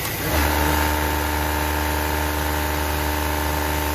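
Juki MF-7923 three-needle coverstitch cylinder-bed industrial sewing machine starting up about half a second in and then running steadily at speed on its direct-drive motor, sewing a T-shirt's bottom hem in an automated hemming cycle.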